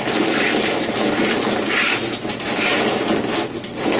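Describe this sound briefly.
Fabric of a folded BCA Float 2.0 avalanche airbag and its backpack rustling as the airbag is pressed and tucked into its compartment, in uneven swells.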